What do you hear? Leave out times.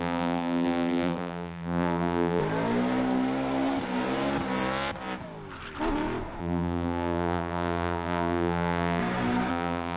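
Drift car's engine revving up and down over and over as it slides, its pitch repeatedly climbing and dropping, with tyres screeching through a burnout-style drift.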